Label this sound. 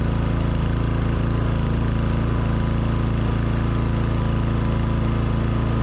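lawn mower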